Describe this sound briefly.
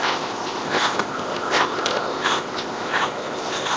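Footsteps on a garden walk.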